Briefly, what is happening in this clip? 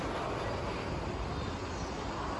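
Wind buffeting the microphone over the steady low rumble of a locomotive-hauled train still far off and approaching.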